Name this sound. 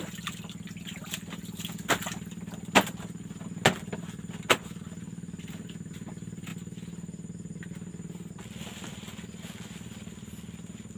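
footsteps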